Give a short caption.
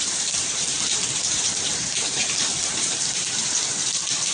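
Steady rain falling on wet paved ground, a constant hiss dotted with many sharp ticks of single drops.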